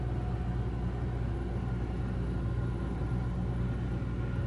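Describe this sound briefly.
A steady low hum that holds unchanged throughout, with no distinct events.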